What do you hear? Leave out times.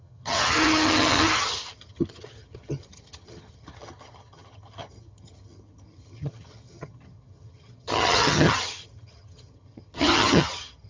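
Corded power drill running in short bursts into pine boards.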